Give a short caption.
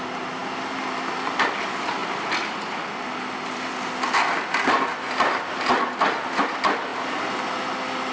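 Volvo EC 700B HR demolition excavator's engine and hydraulics running steadily with a hum, while its MBI CR 80R concrete shear crushes heavily reinforced concrete. The concrete cracks and snaps in several bursts.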